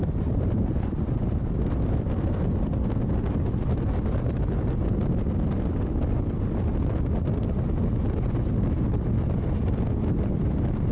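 Strong wind buffeting the microphone held outside a passenger train running at speed, over the steady rumble of the train in motion.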